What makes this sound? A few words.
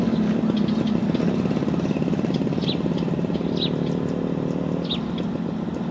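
engine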